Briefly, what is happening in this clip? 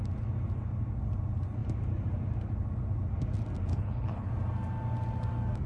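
Steady low rumble of a coach bus running, engine and road noise heard from inside the cabin.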